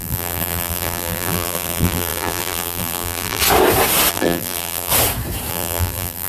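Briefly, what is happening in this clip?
Rubbing and handling noise from a phone being carried through a house.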